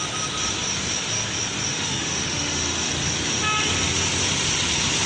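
Steady highway traffic noise from passing vehicles, with a low engine rumble underneath.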